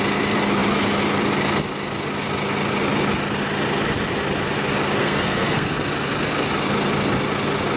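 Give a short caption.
Scania OmniCity double-decker bus.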